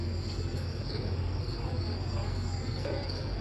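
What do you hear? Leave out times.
Low, steady rumble of an approaching 18-wheeler log truck's engine from down the road, under the continuous pulsing chirp of crickets.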